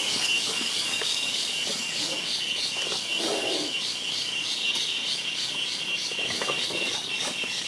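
Steady chorus of forest insects, a high, rapidly pulsing trill, with a few faint rustles of vegetation.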